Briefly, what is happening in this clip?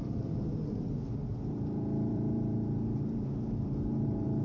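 Engine of a VW Golf VII R, a turbocharged 2.0-litre four-cylinder, heard from inside the cabin while driving.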